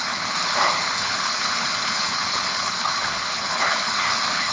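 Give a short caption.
Shrimp, potato and onion stalks sizzling steadily as they stir-fry in a wok.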